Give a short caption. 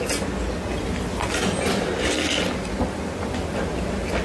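Close-miked chewing of a pan-fried bun: wet mouth clicks and smacks at an irregular pace, with a few louder ones.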